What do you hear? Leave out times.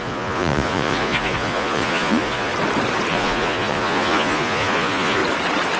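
Shallow river riffle rushing steadily over stones.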